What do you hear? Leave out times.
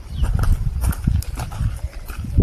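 Footsteps tapping and scuffing on bare sloping rock, mixed with heavy low rumbling bursts that come and go.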